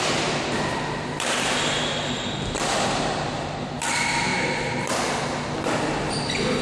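Badminton rackets striking a shuttlecock during a rally: six sharp hits about a second apart, each echoing briefly in the hall.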